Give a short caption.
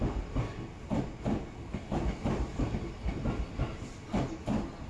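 JR East E233-series electric train pulling away.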